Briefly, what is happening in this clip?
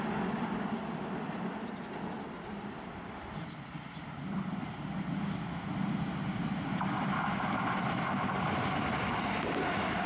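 Shin-Keisei electric commuter trains passing on the track.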